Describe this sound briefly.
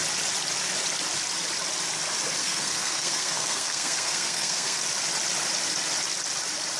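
Koi pond water running and splashing steadily at the surface, a constant rushing hiss with no breaks.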